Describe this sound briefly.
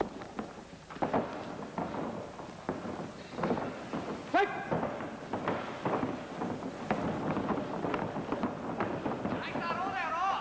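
Arena crowd noise: a steady din of spectators with scattered shouts and calls.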